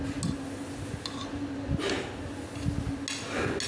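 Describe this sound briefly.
A metal spoon clinking and scraping against a plate while eating.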